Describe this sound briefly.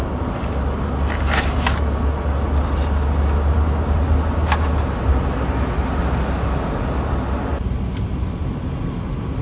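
Steady low rumble inside a car's cabin: engine and road noise.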